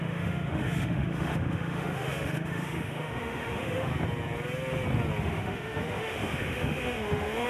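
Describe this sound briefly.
Small moped-scooter engines running.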